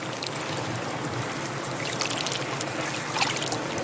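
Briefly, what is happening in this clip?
Calm sea water lapping and trickling among exposed shoreline rocks: a soft, steady water noise with small splashes and drips.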